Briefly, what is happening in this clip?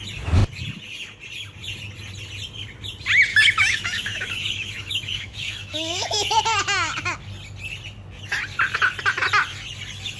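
Chickens calling.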